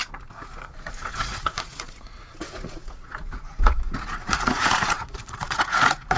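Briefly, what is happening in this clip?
Packaging crinkling and tearing as a new, sealed box of SP Authentic hockey cards is opened, with a few sharp knocks as the box is handled.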